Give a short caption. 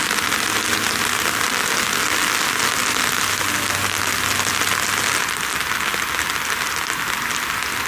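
Steady rain falling on lake water: an even hiss with scattered sharper ticks of single drops.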